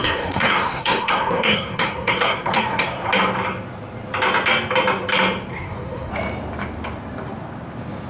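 Steel wrench and exhaust flange nuts clinking against each other and the pipe as they are handled at the exhaust port: a quick, irregular run of sharp metal clicks for about six seconds, then a few scattered clicks.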